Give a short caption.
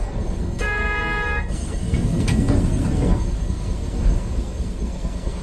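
Steady low rumble of a city tram heard from inside the car near the front.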